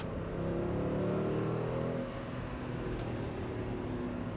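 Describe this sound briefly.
Mercedes-Benz CLS 63 AMG V8 heard from inside the cabin while driving.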